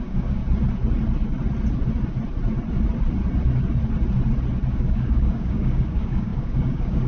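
Steady low rumble of background noise picked up by the recording microphone, cutting in suddenly out of silence.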